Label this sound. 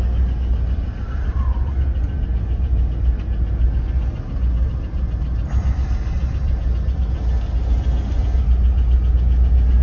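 car interior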